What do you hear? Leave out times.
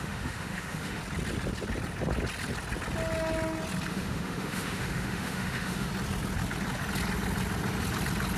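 Sri Lanka Railways Class M4 diesel-electric locomotive's V12 Alco engine running under power as it approaches hauling passenger coaches.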